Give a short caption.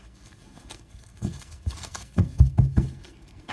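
Topps baseball cards being flipped through by hand: faint slides and clicks of card stock.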